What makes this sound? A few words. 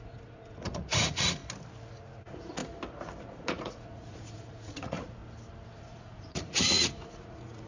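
power ratchet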